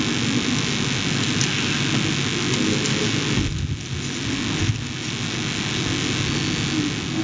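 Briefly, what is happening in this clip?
Indistinct murmur of many voices from a seated crowd, over a steady hiss.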